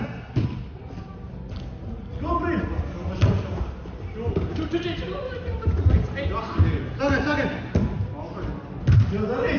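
A football being kicked on indoor artificial turf: a few sharp thuds, the loudest near the end, over players' voices calling out in an echoing hall.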